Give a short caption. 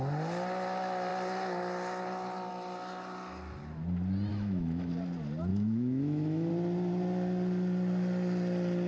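Can-Am side-by-side (SSV) buggy engines accelerating hard.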